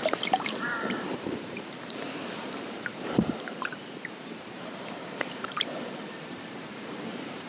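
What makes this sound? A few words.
water splashing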